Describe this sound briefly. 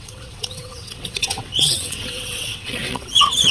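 Gray langurs feeding on apples: faint rustling and crunching.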